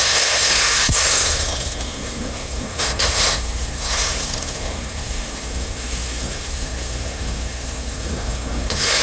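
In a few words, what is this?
toaster oven timer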